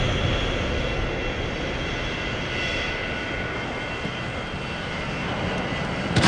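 Steady jet aircraft engine noise with a thin high whine running over it, and a single short thump near the end.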